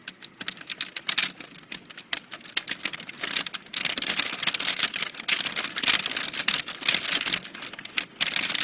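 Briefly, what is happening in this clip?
Hailstorm: a dense, rapid patter of hailstones clicking as they strike hard surfaces, over the hiss of falling rain.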